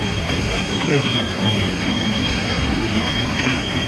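A constant thin high-pitched whine over a steady low hum and faint outdoor background, with a few faint ticks.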